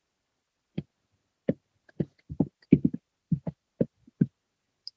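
Typing on a computer keyboard: about a dozen separate, irregularly spaced keystroke clicks.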